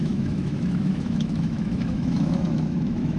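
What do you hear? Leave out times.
Cadet-class winged sprint car's engine idling steadily, with no revving.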